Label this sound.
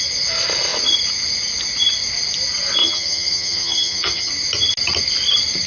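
insects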